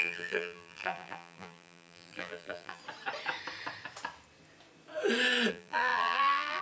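People laughing: short breathy snickers, then a longer laugh with a wavering pitch about four and a half seconds in.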